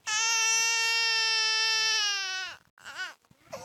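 A small child's faint high voice holding one long steady cry-like note for about two and a half seconds, sagging slightly as it ends, then two short rising-and-falling calls near the end.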